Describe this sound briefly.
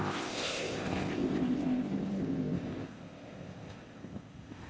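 A drag-racing pickup truck's engine revving hard at the starting line during a burnout.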